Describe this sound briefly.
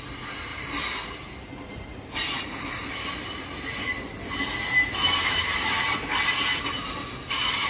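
Train wheels squealing against the rails as a train moves through.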